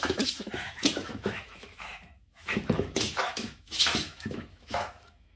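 Boston terrier making short excited noises as it plays with a feather duster, a quick run of bursts broken by a brief pause about two seconds in.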